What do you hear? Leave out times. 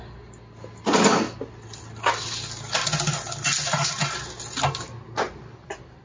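Metal clinking and rattling of a bicycle chain and rear derailleur being handled.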